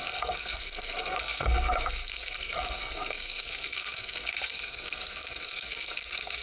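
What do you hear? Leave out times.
Underwater ambience as picked up by a diver's camera: a steady crackling hiss.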